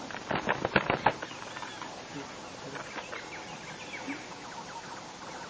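A woodpecker striking at a snake in its nest hole in a dead tree trunk: a quick, irregular run of about eight sharp knocks about half a second in. Faint bird chirps follow.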